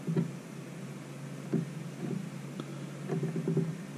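Light clicks and rustles of an alligator-clip test lead being handled on a small ceramic capacitor, a few scattered taps with a quick cluster near the end, over a steady low hum.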